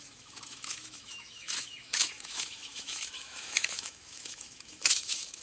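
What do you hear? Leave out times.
A stick scraping and prodding in a hole in dry mud among dead leaves and twigs.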